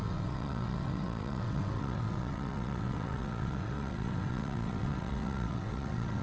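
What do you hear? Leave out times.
Copeland scroll compressor in an air-conditioning condenser unit running steadily, a low electrical hum with fainter higher tones over an even rushing noise.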